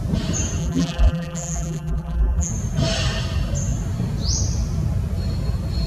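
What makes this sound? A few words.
bird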